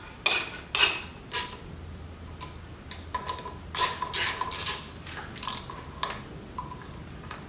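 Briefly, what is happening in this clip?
A hex key turning the button-head screws that fasten an air filter to its backing plate, giving an irregular run of short metallic clicks and rasps with small pauses between turns.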